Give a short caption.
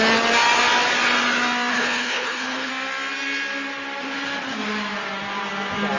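Hatchback race car accelerating hard from a standing start, its engine revving up as it pulls away and fading as it speeds off down the street.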